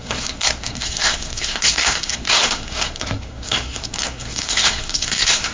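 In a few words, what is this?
card pack wrapper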